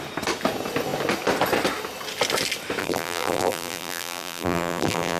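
Scattered light clicks and knocks of footsteps and handling beside a car, with one sharper click about four and a half seconds in.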